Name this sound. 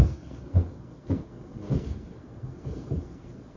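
thump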